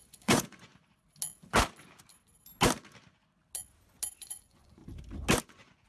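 Semi-automatic pistol fired four times at an irregular pace, about a second or two apart, each shot a sharp loud crack. Fainter, thinner cracks with a high ring fall between the shots.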